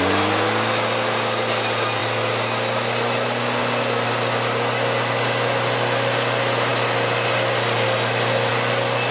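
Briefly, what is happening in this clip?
Wood-Mizer portable band sawmill: its engine spins up to full speed and the band blade saws through a log with a steady hiss.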